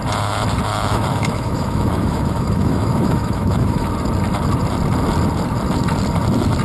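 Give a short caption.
Wind buffeting a handlebar-mounted action camera on a moving bicycle, with rumble from the road.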